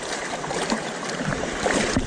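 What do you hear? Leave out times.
Shallow seawater lapping and splashing close to the microphone.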